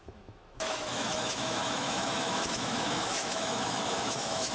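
Vacuum cleaner switched on about a second in, then running steadily with a constant whine as its wand is worked over a fabric car seat.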